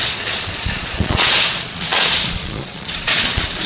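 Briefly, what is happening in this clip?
Wire shopping cart rattling and clattering as it is pulled out and pushed along, its wheels rolling over a concrete walkway, with irregular knocks.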